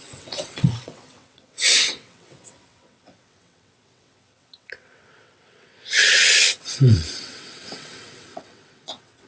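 A few short breathy rushes of air, the loudest about six and a half seconds in, among light clicks of tweezers and fingers handling an opened iPhone 5C.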